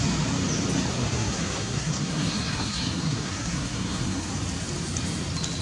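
Outdoor background ambience: a steady low rumble with a few faint, short high chirps.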